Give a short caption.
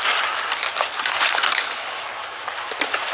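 Scattered sharp clicks and pops of airsoft fire in a concrete room.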